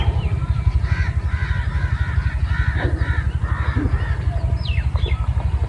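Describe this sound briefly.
Birds calling: a quick run of about eight short falling notes.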